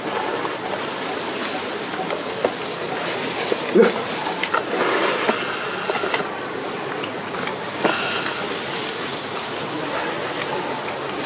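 Steady high-pitched drone of insects. A brief louder sound comes about four seconds in, with a few softer short sounds just after it.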